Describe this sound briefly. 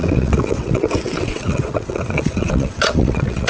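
Round metal disc spinning and wobbling on a tarmac path, scraping and clicking against the surface as it slows and tips over. Wind buffets the microphone throughout.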